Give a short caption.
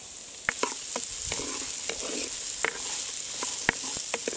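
Chopped raw mango pieces sizzling and frying in hot oil in a clay pot, stirred with a wooden ladle that knocks and scrapes against the pot.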